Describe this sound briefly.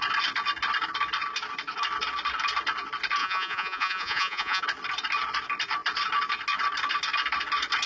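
Water-powered stone flour mill running: a dense, fast, continuous rattling clatter as the wooden feed piece under the grain hopper chatters against the turning millstone, shaking grain down into the stone.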